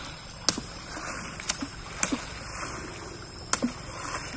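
Water sloshing and splashing as people wade, pushing mosquito-net scoops through a shallow river, with four sharp clicks or taps spread through.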